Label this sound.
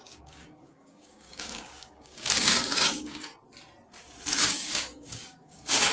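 fabric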